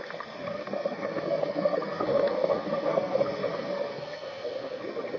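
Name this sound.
scuba bubbles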